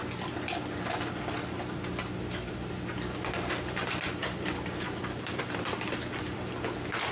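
Plastic dog-treat bag crinkling and crackling in irregular short bursts as it is handled and pulled open, loudest about four seconds in and near the end. Under it a steady low hum from a dishwasher running.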